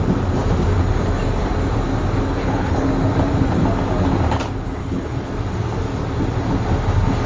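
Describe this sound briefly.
Heritage passenger carriage running on rails behind steam locomotive 3801, heard through an open carriage window: a steady rumble of wheels and running gear.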